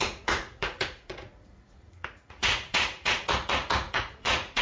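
Kitchen knife chopping through peeled raw cassava onto a wooden cutting board. A few cuts, a pause of about a second, then a quick run of about four chops a second.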